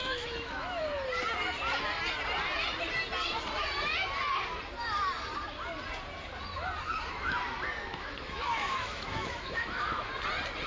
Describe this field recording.
schüler auf pausenhof und in den schulgängen, project: : resonanzen - neanderland - social ambiences/ listen to the people - in & outdoor nearfield recordings